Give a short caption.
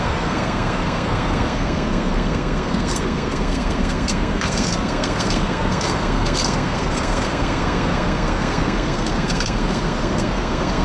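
Open wood fire crackling, with scattered sharp clicks and light metal clinks over a steady rushing noise.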